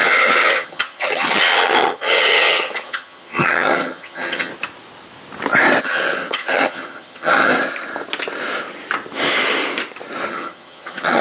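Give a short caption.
A man breathing hard while straining through a heavy set of one-arm dumbbell rows.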